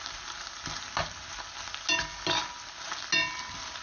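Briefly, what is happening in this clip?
Canned tuna and chopped red onion frying in a stainless steel pan, sizzling, while a utensil stirs and scrapes against the metal with frequent clicks and knocks.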